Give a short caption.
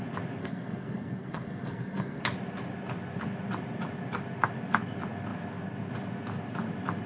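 Kitchen knife finely chopping fresh coriander on a wooden cutting board: quick, uneven runs of light taps as the blade strikes the board, over a steady faint hum.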